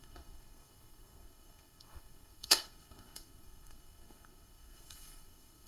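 Light clicks and taps from a small clear plastic vial and paintbrush being handled over a plastic enclosure, with one sharper click about two and a half seconds in.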